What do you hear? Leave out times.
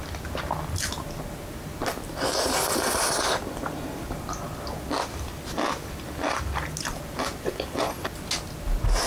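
A person eating Chapagetti noodles with chopsticks: soft chewing and wet lip-smacking clicks, broken by a few longer slurps of noodles.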